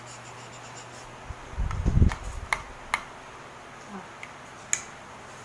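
A metal spoon stirring a thick, creamy fruit salad in a bowl: a dull thump about one and a half seconds in, then a few light clicks of the spoon against the bowl.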